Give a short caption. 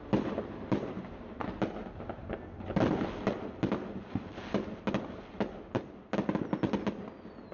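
Aerial fireworks display.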